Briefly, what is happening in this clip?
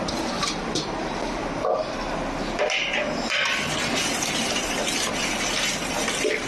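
A long-handled metal ladle stirring chopped fruit into thick custard in a large stainless steel pot, with wet sloshing and scraping and several sharp metal clinks against the pot.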